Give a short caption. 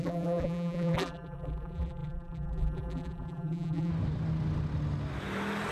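Several cars driving away one after another, engines revving up through the gears and easing off.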